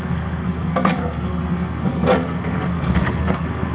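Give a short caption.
Tata Hitachi crawler excavator's diesel engine running steadily as the machine digs.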